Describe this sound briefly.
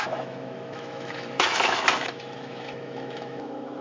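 Tortilla chips poured from a crinkly bag into a metal loaf pan.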